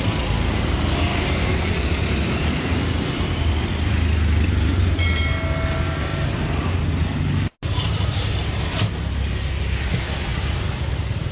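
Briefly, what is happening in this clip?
Steady street traffic rumble, with vehicles running past.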